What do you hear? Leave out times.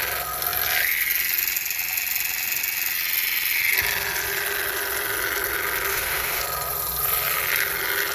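Miniature electric carpet-scrubbing machine running over a foam-soaked rug.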